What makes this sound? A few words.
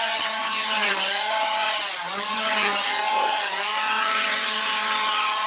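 chainsaw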